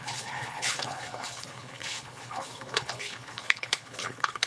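Wok of crabs and seafood simmering on the stove, a soft bubbling over a low steady hum. Light sharp clicks and crinkles come in the last second or so as powdered coconut milk is shaken from a plastic sachet into the pot.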